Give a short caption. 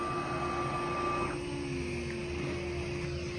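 Dust-collection hose vacuuming wood chips out of a freshly CNC-routed mortise.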